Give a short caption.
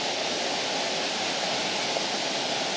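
Waterfall rushing steadily.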